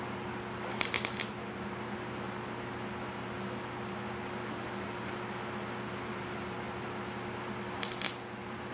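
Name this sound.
welder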